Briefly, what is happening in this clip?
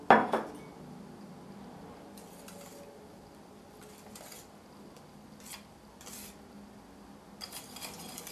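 Metal kitchen utensils knocking against a stainless steel mixing bowl.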